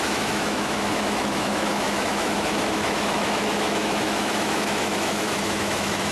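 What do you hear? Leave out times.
Military mobile airfield power and starting unit (APU) running: a loud, steady engine drone with an even hum underneath.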